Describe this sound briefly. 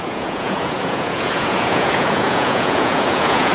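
Ocean surf.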